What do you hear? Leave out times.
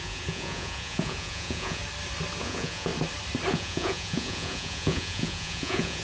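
Chopped garlic sizzling in hot oil in a saucepan while chopped onion is scraped in from a plastic container with a wooden spoon, giving a steady sizzle with many short, irregular scrapes and taps.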